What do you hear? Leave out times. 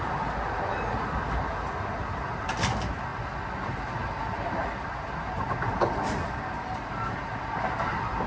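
Running noise inside a Kintetsu 1620-series electric train at speed: a steady rumble and rush of wheels on rail. A few sharp clicks stand out through it.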